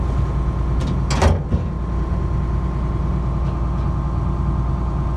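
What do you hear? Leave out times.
Excavator's diesel engine running steadily at a constant pitch.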